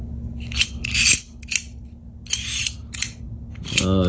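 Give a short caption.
A Reate Exo-M titanium gravity knife being flicked open and shut over and over: its double-edged Elmax blade slides out and back with short rasps, and locks with sharp metallic clicks, many of them in an irregular run.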